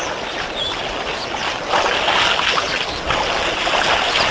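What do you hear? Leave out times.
Elephant herd at a waterhole: water sloshing, splashing and trickling in irregular surges as the elephants drink.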